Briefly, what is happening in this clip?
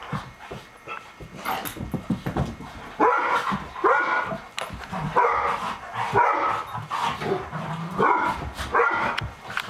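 Dogs play-fighting.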